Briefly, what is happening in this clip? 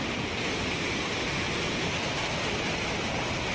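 Floodwater pouring through a dam's open spillway gates: a loud, steady rush of water.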